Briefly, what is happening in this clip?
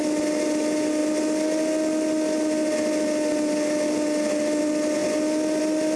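Cessna 172N's four-cylinder Lycoming engine and propeller in cruise flight, a steady drone with a strong hum, mixed with rushing air past the camera outside the fuselage.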